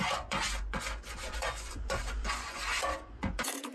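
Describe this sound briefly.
Metal spoon scraping and clinking against a metal baking pan while mixing an oily marinade.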